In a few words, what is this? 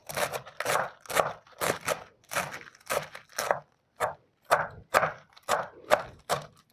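knife chopping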